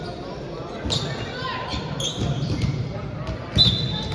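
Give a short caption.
Echoing sports-hall sound of an indoor volleyball game: players' voices calling and chatting, with a volleyball bouncing on the hardwood court and being hit.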